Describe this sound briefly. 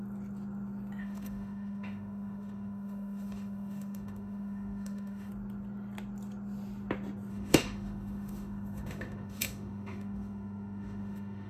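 Cured resin coasters being worked out of flexible silicone molds by hand.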